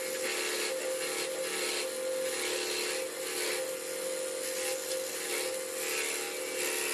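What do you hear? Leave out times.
Scroll saw running with a steady hum and hiss as its blade cuts a disc out of a wooden board.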